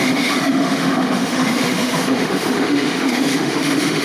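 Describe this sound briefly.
A train passing by on the line, its wheels running over the track with many quick clicks.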